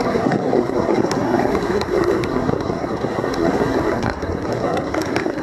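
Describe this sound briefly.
Bicycle rolling on asphalt: steady tyre and road rumble.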